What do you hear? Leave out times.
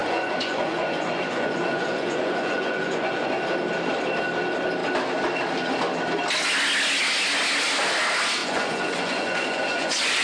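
Belt-driven wood chipper with an electric motor running without load: a steady mechanical drone with a thin constant whine.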